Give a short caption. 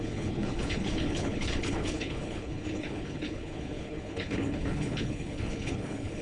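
Diesel locomotive running along the track with a steady engine rumble and wheels clicking over rail joints.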